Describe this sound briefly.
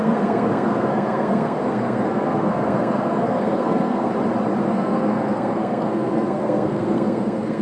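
Car on the move, heard from inside: engine and road noise.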